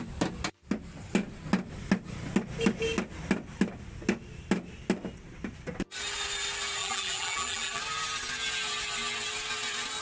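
Hammer blows on the rusted sheet-metal sill of a Hyundai i20, about three sharp strikes a second. About five and a half seconds in, they give way abruptly to an angle grinder running steadily against the metal with a steady whine, as the rusted section is ground out for patching.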